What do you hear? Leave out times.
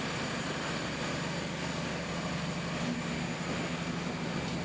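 DB class 218 diesel-hydraulic locomotive, MTU TB 11 engine, pulling away at full power (notch 15).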